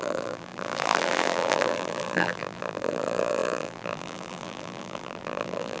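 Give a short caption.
Domestic cat purring close by, the purr swelling and fading with each breath.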